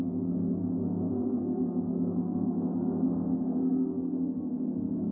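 Giant gong ringing on in a steady, dense low drone of many overlapping tones, with no fresh strike.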